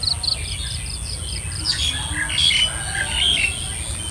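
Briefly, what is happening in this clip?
Small birds chirping outdoors, with scattered short calls and several quick, evenly pulsed trills.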